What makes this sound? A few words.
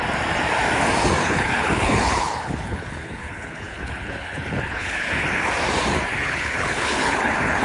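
wind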